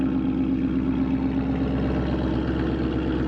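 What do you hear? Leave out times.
Warm 2019 Ford Mustang GT's 5.0 L V8 idling steadily through a full Roush cat-back exhaust with X-pipe, a raspy rather than deep idle note.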